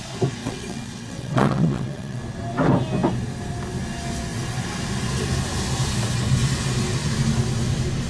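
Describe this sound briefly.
Siemens Avenio low-floor tram at a stop: a steady low hum.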